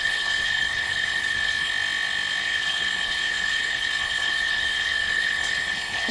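Two small electric air compressors running at once, a steady high-pitched whine over a faint low electrical hum.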